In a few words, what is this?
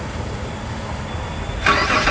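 jet engine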